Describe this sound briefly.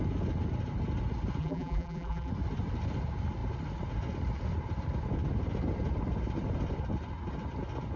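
Diesel engine idling steadily, with a faint steady whine above its low running noise.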